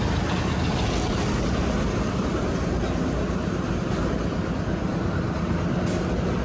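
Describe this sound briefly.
Street traffic: a vehicle engine running close by.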